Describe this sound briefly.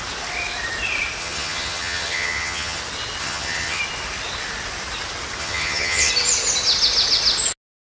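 Steady splashing of a small waterfall trickling over rocks, with a songbird singing three spells of high, rapid trilled phrases.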